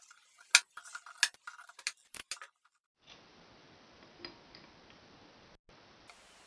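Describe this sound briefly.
Metal tools clicking and clinking in quick irregular clusters as bolts on a water pump's casing are worked loose with a box spanner.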